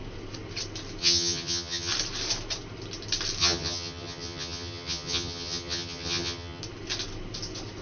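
Foil wrapper of a hockey card pack being torn open and crinkled in the hands, a quick run of sharp crackles, over a steady low hum.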